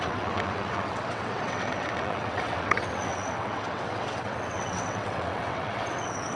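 Steady hum of city road traffic, with a single sharp click about two and a half seconds in.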